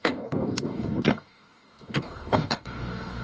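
A run of sharp metal knocks and clanks as gear is packed up on the Toyota Land Cruiser HDJ100. About two and a half seconds in, its turbodiesel straight-six engine takes over, running steadily.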